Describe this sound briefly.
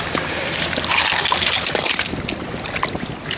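Oyster shells and rocks crunching and knocking underfoot and as they are turned over by gloved hands on a muddy oyster bed.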